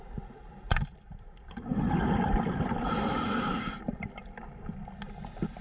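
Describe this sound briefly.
Underwater recording.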